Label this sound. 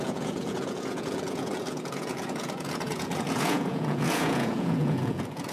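drag car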